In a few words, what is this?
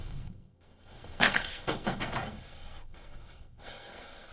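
breathing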